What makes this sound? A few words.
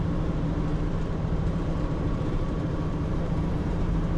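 truck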